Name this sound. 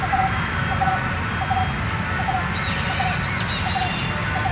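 bird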